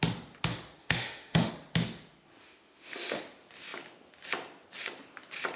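Heavy, regular thuds about twice a second of steak under plastic wrap being pounded flat with a mallet, stopping about two seconds in. Lighter, scattered knocks of a chef's knife cutting through onion onto a plastic cutting board follow.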